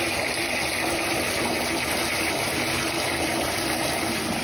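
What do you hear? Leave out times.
Water running steadily from a tap into a bathtub as it fills.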